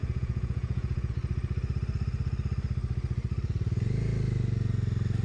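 Bajaj Dominar 250's single-cylinder engine running at low revs with distinct, evenly spaced firing pulses. About four seconds in, the revs rise to a smoother, steadier note as the motorcycle picks up speed.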